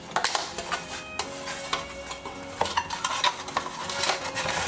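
A plastic spatula scraping and spreading margarine around the inside of an aluminium baking pan to grease it, with irregular scrapes and light knocks of the pan as it is handled.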